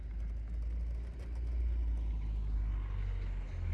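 A van's engine running close by, a steady low rumble that grows louder over the first two seconds.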